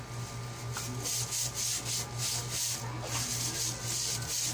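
Hands scrubbing a wet, soapy dog's coat: a series of quick rubbing strokes, about two to three a second, over a steady low hum.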